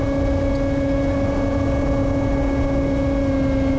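Electric motor and propeller of an S800 Reptile FPV flying wing in flight, a steady whine at constant throttle over rumbling wind noise.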